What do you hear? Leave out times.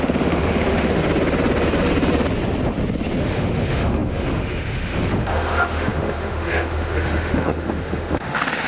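UH-60 Black Hawk helicopter running close by, its rotor beating steadily, with voices mixed in. The sound changes abruptly a few times where shots are cut together.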